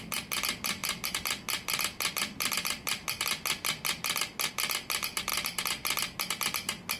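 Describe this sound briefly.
Telegraph key and sounder clicking fast as a train-delay telegram is sent by hand in Morse code. The stream of clicks runs on steadily.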